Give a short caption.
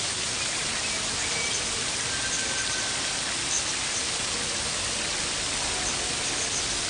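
Steady rush of falling water.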